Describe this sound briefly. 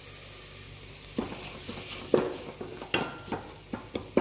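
Wooden spatula stirring and scraping fried onions and spices around a metal pot, in quick knocking strokes.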